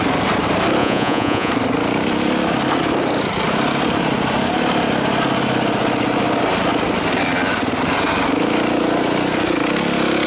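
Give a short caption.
Dirt bike engine running on the trail, its pitch rising and falling with the throttle.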